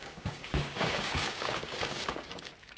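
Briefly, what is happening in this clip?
Plastic shopping bags rustling and crinkling as grocery items are unpacked and set down one after another on a hard tabletop, with many sharp knocks and the odd clink of a glass jar.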